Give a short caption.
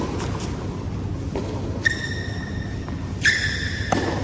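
A tennis rally on an indoor hard court.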